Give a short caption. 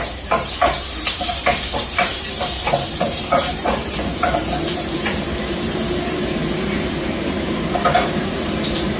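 Food sizzling in hot oil in a frying pan.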